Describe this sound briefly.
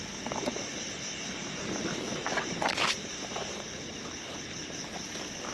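Crickets chirring steadily in the background.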